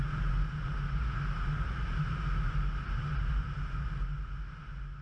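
Motorcycle riding at speed, heard from a bike-mounted camera: a steady engine drone with wind rushing over the microphone, fading out near the end.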